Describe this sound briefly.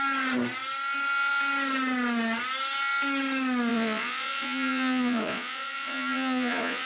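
Electric oscillating cast saw cutting through a leg cast.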